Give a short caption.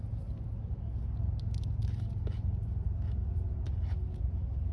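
Hands working granular organic fertilizer into the soil of a potted plant: small scattered rustles and clicks.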